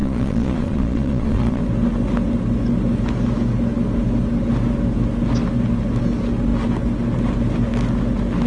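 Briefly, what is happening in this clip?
Steady low background hum with a few faint clicks scattered through it.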